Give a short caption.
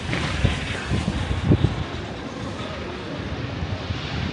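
Wet city-street ambience: traffic on a rain-soaked road, with wind buffeting the microphone.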